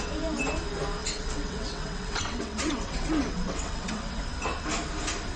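Restaurant dining-room noise: a steady low hum with faint murmur of voices and scattered light clinks of chopsticks against ceramic bowls, one sharper clink about two seconds in.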